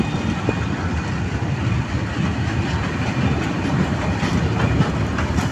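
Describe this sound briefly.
Freight train of covered sliding-wall wagons rolling past close by: a steady rumble and clatter of wagon wheels on the rails, growing slightly louder.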